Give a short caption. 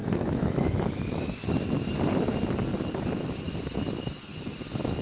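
F-35B Lightning II's jet engine running on deck.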